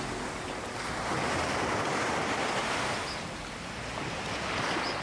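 Ocean waves washing ashore: a swell rises to its loudest about one and a half seconds in, ebbs, and a smaller one comes near the end.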